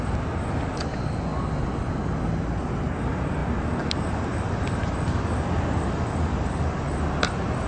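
Steady low outdoor background rumble with a few small clicks, the sharpest near the end.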